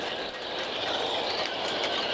Granville, France - tempête/port du hérel/plus fort
same place/time
louder
23 December 2013